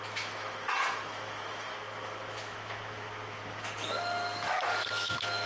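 Honda VTX1800R's ignition switched on before starting: a sharp click about a second in, then a steady whine of about two seconds with a few clicks near its end, the fuel-injected V-twin's electric fuel pump priming.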